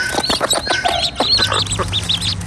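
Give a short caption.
Chickens clucking.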